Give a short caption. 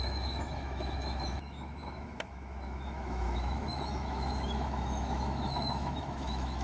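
Crawler bulldozer working sand: its diesel engine running steadily under load, with high squeaks from the steel tracks.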